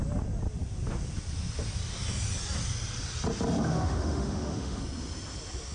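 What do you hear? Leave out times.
Mine-train roller coaster cars rumbling and clattering along their track at speed.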